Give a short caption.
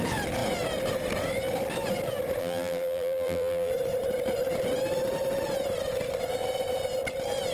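Air rushing through a pneumatic tube system blown by vacuum cleaners, heard from inside the travelling capsule.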